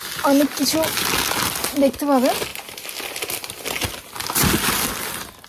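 Cardboard cartons and plastic packaging being handled and rummaged through, a steady crinkling with a louder knock near the end. A couple of short spoken sounds come in the first half.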